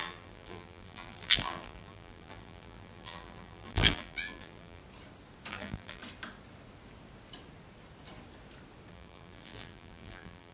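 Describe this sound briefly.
Caged red siskins giving scattered short, high chirps, with a few sharp knocks in between.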